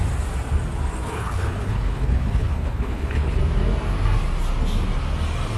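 Street traffic passing: a steady low rumble of car and engine noise.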